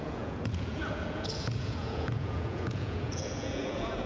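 Basketball bounced several times on a hardwood gym floor: a free-throw shooter's dribbles at the line before the shot.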